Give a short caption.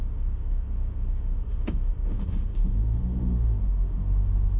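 Steady low rumble of a car on the road, with a few brief clicks.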